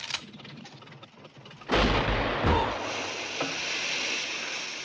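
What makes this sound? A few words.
blast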